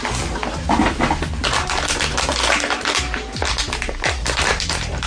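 Foil blind-box bag crinkling and rustling in irregular crackles as it is handled and opened.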